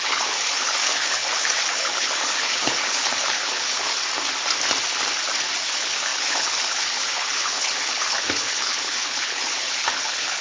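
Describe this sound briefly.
Whole mojarra fish frying in hot oil in a pan.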